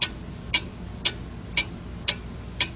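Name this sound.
clock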